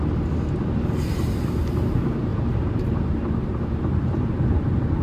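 Steady low rumble of a car heard from inside the cabin, with a faint hiss about a second in.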